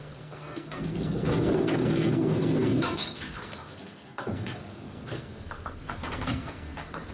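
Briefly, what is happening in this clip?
Collapsible steel scissor gate of an old elevator car being pulled across by hand: metal bars clattering and rattling.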